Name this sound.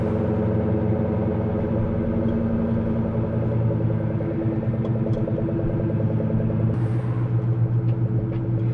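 car engine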